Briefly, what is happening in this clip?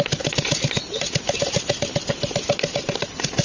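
A stick pounding and stirring inside a green bamboo tube.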